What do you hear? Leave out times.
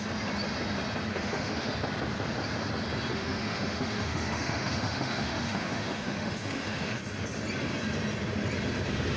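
Loaded coal hopper cars rolling past close by, a steady rumble of wheels on rail with clicking at the rail joints.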